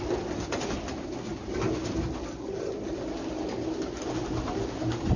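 Many domestic pigeons cooing together in a steady low murmur, with a few faint clicks and a thump near the end.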